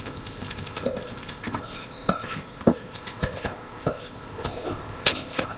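Metal spoon scraping and tapping against a stainless-steel bowl as thick blended curry paste is spooned out into a pot of coconut-cream curry, then stirred in: a run of irregular clicks and soft wet scrapes.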